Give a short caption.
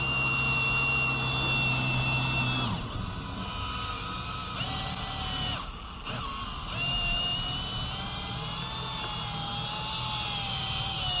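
Cordless drill driving a Ring Cut wire cut-out winder, whining as it reels in the cutting line to cut out a windshield.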